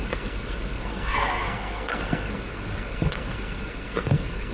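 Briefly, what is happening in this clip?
Badminton racket strikes on a shuttlecock in a rally.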